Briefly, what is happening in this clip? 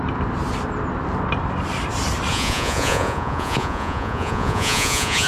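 Continuous rubbing and scraping of a fishing pole being shipped back and handled.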